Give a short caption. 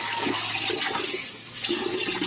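Tap water running and splashing into and over a blackened metal cooking pot as it is rinsed.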